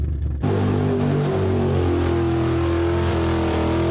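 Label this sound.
truck engine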